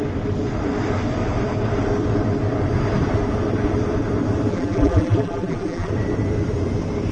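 Sikorsky S-58T helicopter running with a steady drone, a faint rising whine coming in near the end.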